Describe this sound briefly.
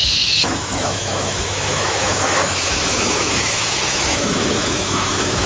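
High-pressure washer jet spraying water onto a motorcycle.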